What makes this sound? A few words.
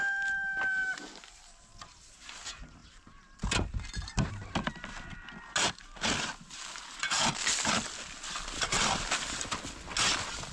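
rooster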